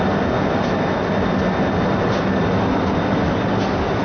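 Steady, loud rumbling background noise with a low hum and no distinct events.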